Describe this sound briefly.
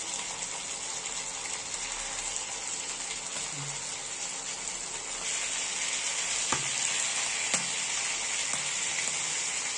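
Raw chicken pieces sizzling in hot oil in a non-stick frying pan.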